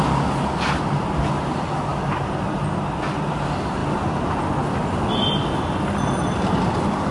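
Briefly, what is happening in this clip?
Steady road traffic noise, a low rumble of vehicles with no single event standing out.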